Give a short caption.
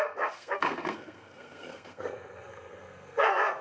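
A dog barking in three bursts of a few barks each.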